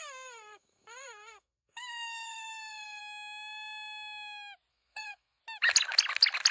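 Rubber squeaky dog toy squeezed over and over: a short squeak that falls in pitch, a brief one, then one long steady squeak held for nearly three seconds, and another short one. Near the end comes a rapid, harsh flurry of squeaks, the loudest part.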